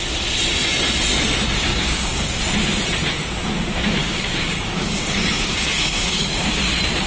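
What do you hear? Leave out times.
JR Freight EF210 electric locomotive passing.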